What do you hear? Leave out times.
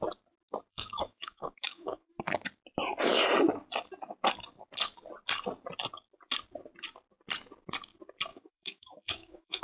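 Close-miked mouth sounds of someone eating rice and pork curry by hand.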